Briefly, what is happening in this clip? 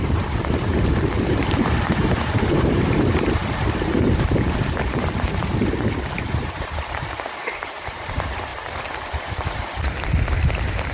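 Rain falling steadily.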